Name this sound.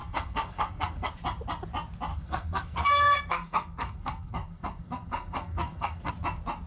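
chicken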